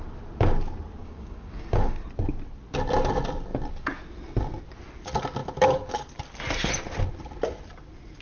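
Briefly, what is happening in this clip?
Gym chalk being scooped and packed by hand into glass cups: irregular crunching and scraping, broken by a dozen or so sharp knocks and thunks of glass and a scraper tool against the cups and tray.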